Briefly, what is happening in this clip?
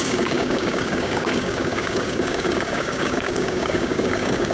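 Footsteps crunching on a gravel trail while walking, with many small scattered crunches over a steady low hum.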